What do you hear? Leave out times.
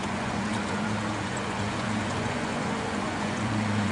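Shallow river water running over a riffle, a steady rushing.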